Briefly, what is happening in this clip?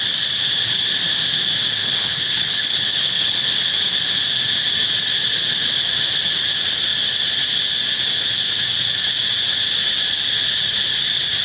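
Dense insect chorus: a steady, high-pitched drone with a weaker, lower band beneath it, holding without a break.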